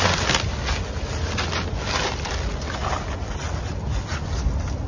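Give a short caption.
Clear plastic packaging rustling and crinkling as it is pulled and torn off a wrapped foam item, with a steady low rumble underneath.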